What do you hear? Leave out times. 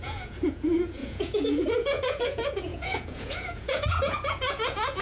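Two people laughing hard.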